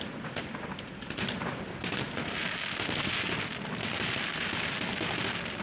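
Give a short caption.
Aerial fireworks display.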